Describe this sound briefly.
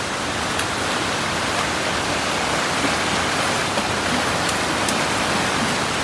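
Steady rush of a fast-flowing shallow river, with water churning and splashing around wading elephants.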